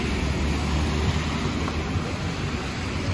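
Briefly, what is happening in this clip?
Steady traffic noise of a busy city avenue: cars and buses passing on a wet, slushy road, with low engine hums coming and going.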